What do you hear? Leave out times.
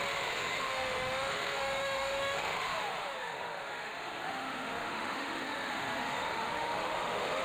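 Two-stroke chainsaw running at high revs while cutting into a squared log. It drops back toward idle a few times and revs up again.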